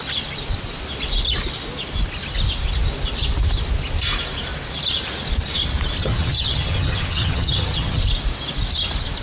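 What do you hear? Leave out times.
Outdoor farm ambience: many small birds chirping in quick, repeated calls, with wind gusting on the microphone.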